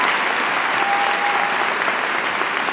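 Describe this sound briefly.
Large audience applauding.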